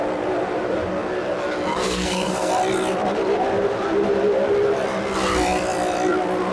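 A motorcycle's engine running hard as it circles the vertical wooden wall of a well of death, growing louder twice as it sweeps past, about every three seconds.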